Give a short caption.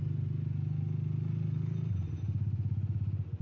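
Motorcycle-type engine running close by with a steady low throb.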